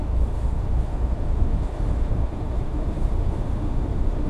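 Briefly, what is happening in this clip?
Yamaha XMAX 250 scooter cruising at road speed, heard from the rider's helmet: a steady rush of wind and road noise with the single-cylinder engine running underneath.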